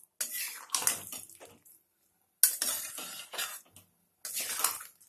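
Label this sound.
spatula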